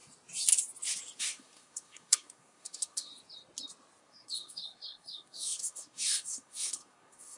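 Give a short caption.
A twelve-strands-in-hand bundle of copper magnet wire being worked into the slots of an electric motor stator by hand, making short scratchy scrapes and rustles against the slot insulation.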